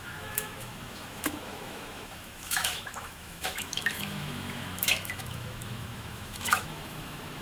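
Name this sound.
water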